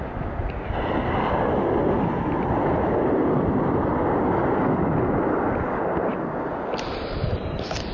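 Rough surf breaking and white water rushing close to the microphone, a loud rumbling wash that swells to a peak in the middle and eases off, with a couple of sharp clicks near the end.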